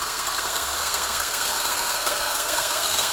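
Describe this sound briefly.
Small electric model train engine running on the layout's track.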